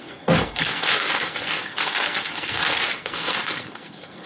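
A thump about half a second in, then crinkling and rustling of packaging handled and opened by hand, thinning out near the end.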